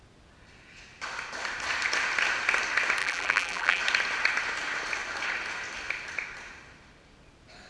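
Audience applauding: a burst of many hands clapping that starts suddenly about a second in and dies away near the end.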